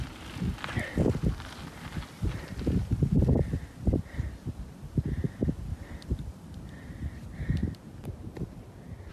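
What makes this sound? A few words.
mountain bike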